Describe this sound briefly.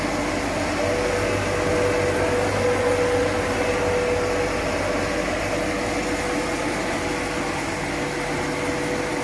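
Fish and shrimp bubble-washing machine running: a steady whine and hum from its aeration air blower, over churning water in the wash tank.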